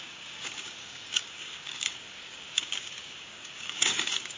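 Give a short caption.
Irregular rustling, crinkling and light clicks from a plastic-mesh bird trap and the small birds in it being handled.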